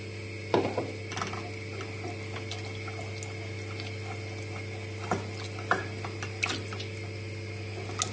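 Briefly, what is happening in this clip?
Wooden spoon stirring a thick roux paste into milk in a saucepan, the early stage of a white sauce, with wet sloshing and occasional knocks of the spoon against the pan. A steady low hum runs underneath.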